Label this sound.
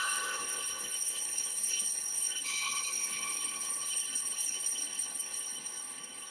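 chimes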